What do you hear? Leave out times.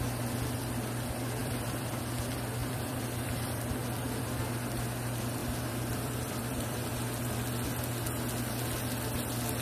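Scrambled eggs with eggplant and salami sizzling in a frying pan as they are stirred with a spatula, a steady even frying noise over a constant low hum.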